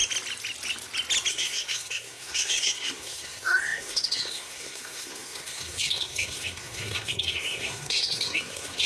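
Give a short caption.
Several songbirds chirping and whistling in short, quick notes, many sweeping down in pitch, one after another throughout. Under them runs the steady hiss of flowing water.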